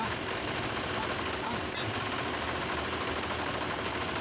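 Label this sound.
diesel engine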